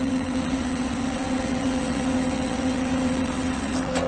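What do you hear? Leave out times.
Pak-Mor rear-loader packer cycling, its PTO-driven hydraulics powered by the truck's International DT466E inline-six diesel running at raised speed.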